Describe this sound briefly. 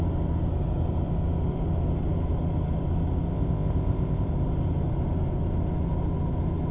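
Helicopter turbine and rotor noise heard from inside the passenger cabin: a loud, steady drone with a strong low hum, during the final approach to an offshore helideck.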